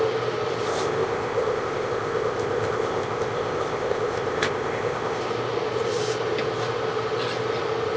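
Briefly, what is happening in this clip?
Steady machine-like background hum with a faint tone, under small plastic handling ticks as a USB soldering iron is fitted together.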